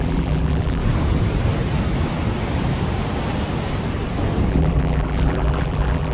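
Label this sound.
wind noise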